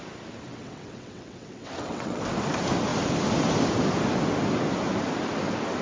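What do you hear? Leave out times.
Ocean surf breaking and washing up a sandy beach.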